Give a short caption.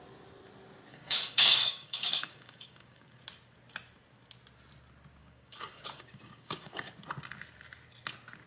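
Pry tools scraping and clicking along the edge of a phone's plastic back cover as its adhesive is worked loose.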